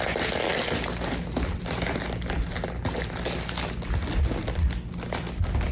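Orange plastic poly mailer bag crinkling as it is gripped and pulled at. Loudest in the first second, then lighter, intermittent rustling with a few soft thumps.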